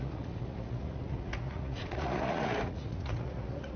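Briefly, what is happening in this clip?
Hands handling a potted bonsai: leaves and branches rustle and the pot shifts in two short swells, over a steady low hum.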